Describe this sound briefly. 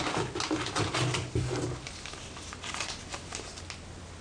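Small paper slips and cards being handled and shuffled together in the hands: light rustling with scattered soft ticks.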